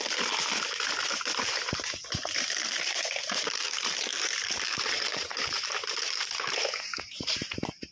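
Stiff plastic jar crinkling and scraping as it is twisted and pulled off a struggling dog's head, mixed with the dog scuffling in dry leaves and dirt. The dense crackling dies away about six and a half seconds in.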